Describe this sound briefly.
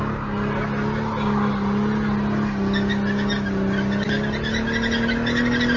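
Ute doing a burnout: its engine held at high revs with the rear tyres spinning and squealing on the road.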